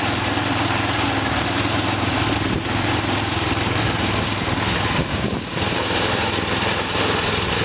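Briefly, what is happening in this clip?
Kohler 6.5 hp single-cylinder petrol engine of a concrete kerbing machine running steadily while the machine extrudes a concrete kerb, with three brief dips in level.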